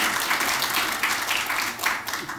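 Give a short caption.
Audience applauding: many hands clapping at once.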